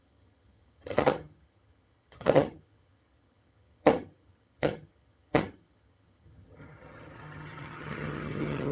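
Fingers tapping and scratching on a dark textured surface: six separate strokes, the last three quicker and sharper. Over the last three seconds a rustling rubbing noise grows louder.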